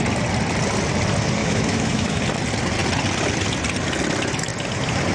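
A stream of cruiser and touring motorcycles rolling slowly past at low revs, many engines running together in one loud, steady mix.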